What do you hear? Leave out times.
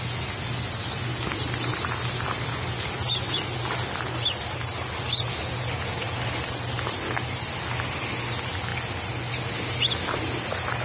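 Steady high-pitched chorus of insects such as crickets, with short higher chirps pulsing over it, and a low steady hum beneath.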